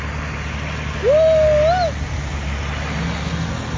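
Several 4x4 engines running steadily under load, a continuous low drone, as they tow a flood-wrecked pickup out of deep mud on tow ropes. About a second in, one person gives a single drawn-out shout, rising and then falling.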